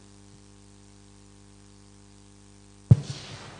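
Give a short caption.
Steady electrical mains hum from the church's sound system while the microphone is open.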